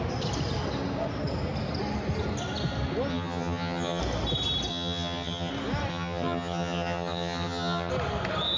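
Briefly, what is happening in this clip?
Basketball game sounds in a large echoing gym: a basketball bouncing on the court amid the shouts and chatter of players and spectators.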